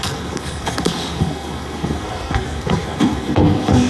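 A handful of irregular knocks and taps, footsteps and handling of a phone as it is carried; the loudest is a sharp knock about three and a half seconds in.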